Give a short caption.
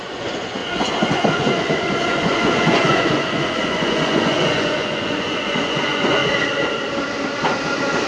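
New York City subway train arriving on the near track and slowing alongside the platform.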